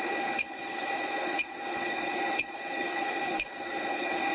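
Inverter low-battery alarm beeping, one short beep about once a second, over a steady electrical whine. It sounds as the battery under load sags to about 10.5 volts, near its cutoff.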